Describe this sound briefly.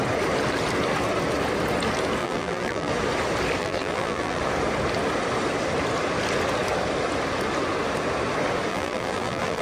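River water rushing steadily over rocks and around a gold pan being worked in the shallows, with a few faint clicks.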